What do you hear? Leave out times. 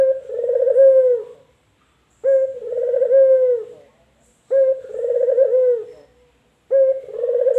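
Male ringneck dove (Indonesian 'puter lokal') cooing over and over.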